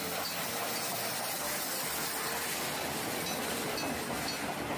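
Steam locomotive made up as Thomas the Tank Engine passing with its train of coaches: a steady hiss of steam mixed with the running noise of wheels on the rails.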